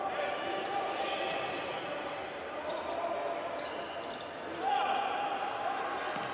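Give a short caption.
Basketball game sound in a large indoor hall: a basketball bouncing on the hardwood court over a steady bed of crowd voices and shouts. Held tones rise out of the crowd now and then.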